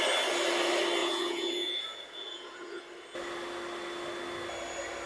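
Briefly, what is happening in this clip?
Intex airbed's built-in electric air pump running steadily with a constant hum, blowing air in to inflate the mattress.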